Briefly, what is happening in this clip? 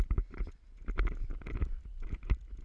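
Rapid movement through dense brush and dry grass: footsteps, with vegetation and clothing scraping and knocking against a body-worn camera's microphone, and heavy rumble from the jostled mic.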